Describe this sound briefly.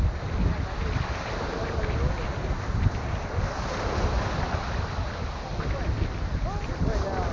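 Wind buffeting the microphone over small surf breaking on a sandy beach, a steady rumble with the wash of the waves.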